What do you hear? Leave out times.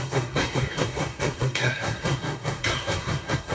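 Steam train led by Tweetsie Railroad No. 12 moving slowly along the track: a fast, even clatter over a steady low rumble.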